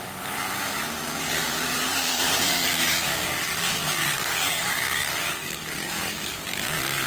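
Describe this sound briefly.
Motocross dirt bike engines running hard, their pitch rising and falling again and again as the riders work the throttle and shift through the turns.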